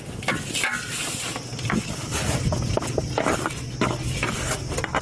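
Hands kneading and squeezing damp bran-and-flour fish bait in a steel bowl, making irregular crunchy crackles and rustling scrapes.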